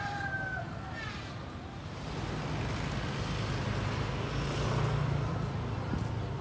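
A rooster crowing, its call trailing off about a second in, over a steady low rumble of street traffic. After that a steady rushing noise takes over and swells about five seconds in.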